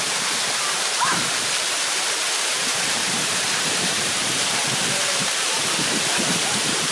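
Steady rush of water pouring and splashing down from a pool fountain.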